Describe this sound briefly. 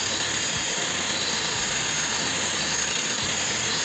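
A homemade belt-driven spindle, used as a makeshift lathe, runs steadily under its motor while a flat file scrapes the spinning steel rod to smooth it.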